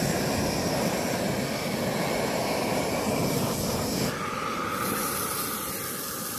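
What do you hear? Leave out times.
Water sloshing as rice is stirred with a wooden spoon in an aluminium mess tin.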